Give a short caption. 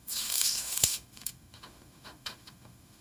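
Blue painter's tape being peeled off a telescope's metal front cover.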